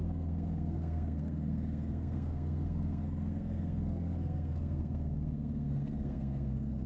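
Car engine pulling up a steep climb, heard from inside the cabin: a steady low drone whose note changes about five seconds in.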